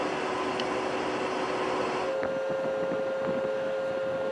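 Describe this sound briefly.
M1 Abrams tank engines running.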